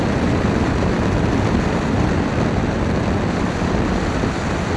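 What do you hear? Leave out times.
Steady wind rush on the onboard camera of a Dynam Waco electric RC biplane in flight, with the low hum of its motor and propeller underneath.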